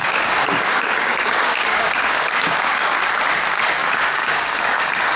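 Applause from the deputies of a legislative chamber: many people clapping together after a speech, easing off slightly near the end.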